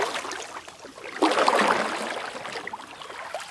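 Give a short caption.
Water sounds for the intro.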